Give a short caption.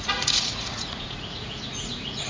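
Dry fallen leaves crunching and rustling in short, irregular bursts, several times over, against a faint steady background.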